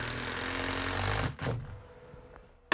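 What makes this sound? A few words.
drill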